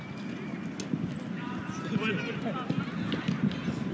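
Footsteps of several players running on artificial turf, with scattered short thuds and brief shouted calls from the players.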